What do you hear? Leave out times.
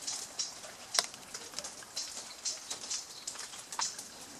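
Water dripping onto leaves in a wet garden.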